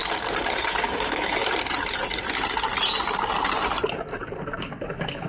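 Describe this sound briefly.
Glass marbles rolling and rattling down a cardboard spiral marble run.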